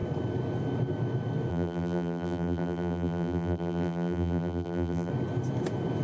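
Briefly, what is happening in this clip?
Cabin drone of an ATR 42-600's Pratt & Whitney PW127 turboprop engines and propellers while taxiing.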